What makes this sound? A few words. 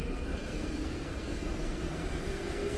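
subway train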